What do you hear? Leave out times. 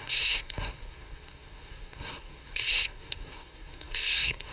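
Fly line being pulled off a fly reel by hand.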